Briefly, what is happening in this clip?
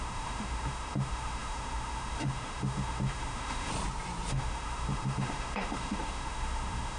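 Scattered light clicks and knocks as an iPad is handled and fitted into a wooden guitar-shaped body, over a faint steady hum.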